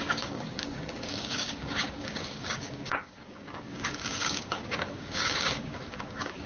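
A paperboard fresh-cream carton being handled and its spout pulled open, with bursts of card rustling and tearing and one sharp click about three seconds in.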